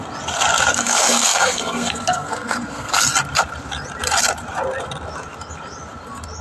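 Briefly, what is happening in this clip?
Dry coconut-leaf midribs (tingting) scraping and rustling as they are worked by hand, in three bursts.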